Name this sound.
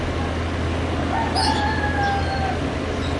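desoldering pump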